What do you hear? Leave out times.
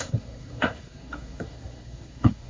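Kittens playing with a feather wand toy on a wooden floor: irregular light taps, scuffs and scrabbles of paws and the toy on the boards.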